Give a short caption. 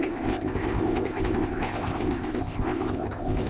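A loft full of domestic pigeons cooing at once, many low coos overlapping without a break.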